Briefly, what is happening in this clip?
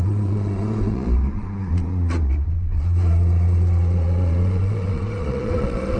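1917 Hudson Super-Six's straight-six engine running under way, heard from the open cockpit.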